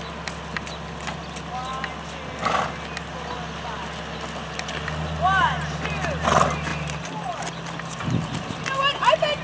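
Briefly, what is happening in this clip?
Horses' hoofbeats on a soft dirt arena as they walk and trot, with voices speaking now and then over a steady low hum.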